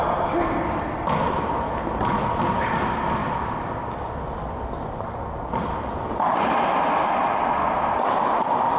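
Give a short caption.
Racquetball play in an enclosed court: the rubber ball cracking off the walls and racquet strings in repeated sharp hits that ring and echo off the walls.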